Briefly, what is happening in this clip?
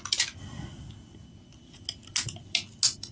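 Light, sharp clicks and taps from a metal multimeter probe and a laptop motherboard being handled on the bench.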